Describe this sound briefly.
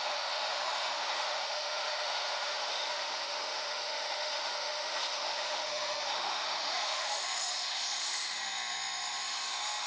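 Degen DE1106 shortwave receiver's speaker hissing with static and interference while being tuned across the 31 metre band.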